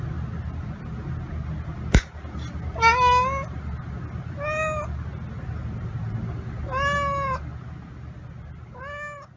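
A single sharp click about one and a half seconds in, then a domestic cat meows four times: short calls that rise and fall in pitch, a second or two apart.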